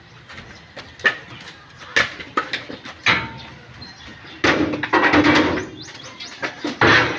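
Coconuts being tossed by hand into woven bamboo baskets: a string of sharp knocks and thuds, with longer stretches of tumbling clatter about five and seven seconds in.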